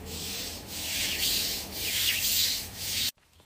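Hand rubbing powder over the bare skin of a leg, a dry scraping rub that swells in about three strokes and then cuts off suddenly a little over three seconds in.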